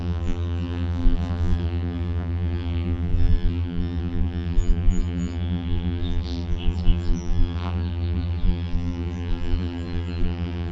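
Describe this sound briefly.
Small birds chirping here and there over a steady low hum of outdoor background noise.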